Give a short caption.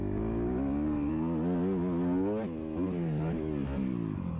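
Motocross dirt bike engine revving hard and falling back over and over.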